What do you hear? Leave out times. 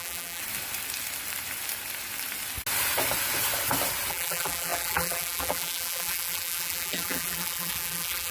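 Diced tomato, onion and jalapeño sizzling steadily in a frying pan.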